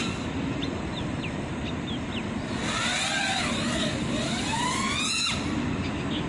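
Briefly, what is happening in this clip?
A GEPRC Mark5 five-inch FPV freestyle quadcopter's brushless motors and propellers whining in flight.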